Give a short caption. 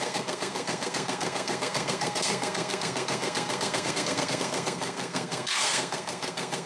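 CNY E900 computerized embroidery machine stitching at a fast, even rate.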